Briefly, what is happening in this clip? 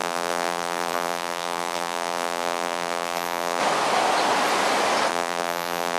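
Steady outdoor ambience: an even hiss, with a few faint, short, high chirps now and then.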